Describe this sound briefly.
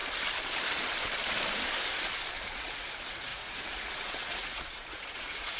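Steady rushing outdoor ambience, an even hiss that swells and fades gently.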